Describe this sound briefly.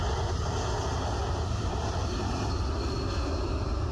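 Steady, loud jet engine noise from a Virgin Atlantic Airbus A350-1000 with Rolls-Royce Trent XWB engines moving along the runway, with a deep rumble underneath.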